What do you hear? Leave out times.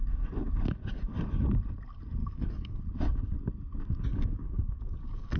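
Seawater splashing and sloshing right at the camera as a snorkeler moves through the shallows.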